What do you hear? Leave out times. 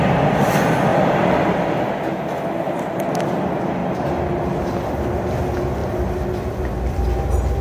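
TTC T1 subway train pulling out along the platform.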